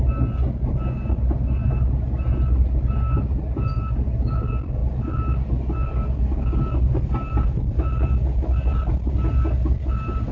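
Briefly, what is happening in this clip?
Volvo EC210 excavator travelling on its tracks: the travel alarm beeps steadily and evenly over the low, steady drone of the diesel engine and tracks.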